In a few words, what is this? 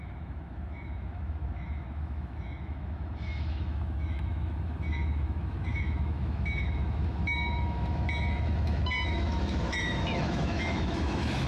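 diesel locomotive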